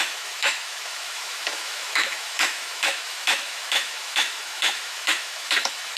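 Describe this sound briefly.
Small hammer driving a nail through a bamboo tube into a wooden post.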